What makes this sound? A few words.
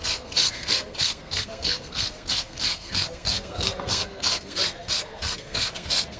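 fish scaling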